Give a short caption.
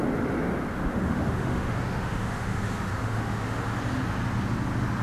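Low outdoor rumble.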